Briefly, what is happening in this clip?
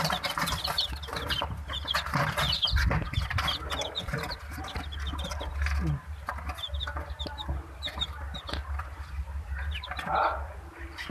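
A brood of newly hatched ducklings and chicks peeping, many short high calls overlapping continuously, over a steady low hum.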